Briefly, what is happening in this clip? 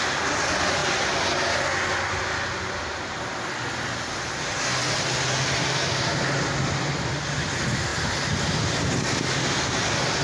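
Heavy rain with rolling thunder.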